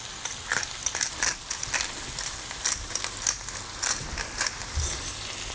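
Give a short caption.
Hand pepper mill being twisted to grind fresh peppercorns, a run of irregular crunching clicks over onions sizzling in hot oil and butter.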